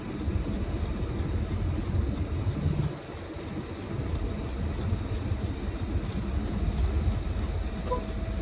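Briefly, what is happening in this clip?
Truck engine and road noise heard from inside the cab while driving.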